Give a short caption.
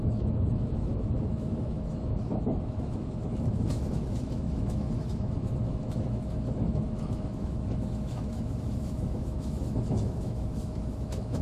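Cabin noise inside an N700A Shinkansen train under way: a steady low rumble from the wheels and running gear, with a faint constant hum.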